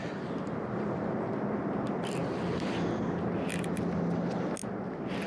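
Baitcasting reel being cranked while a small smallmouth bass is played in, with a few short clicks over steady outdoor noise and a faint low hum.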